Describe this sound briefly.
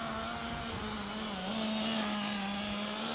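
GV Mammoth nitro RC monster truck's small two-stroke glow engine running under throttle, its pitch rising and falling as it is revved up and eased off again and again.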